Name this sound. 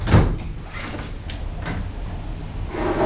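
office furniture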